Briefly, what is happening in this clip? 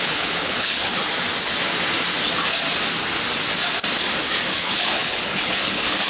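Fibre laser cutting machine at work: a steady hiss of gas and machinery.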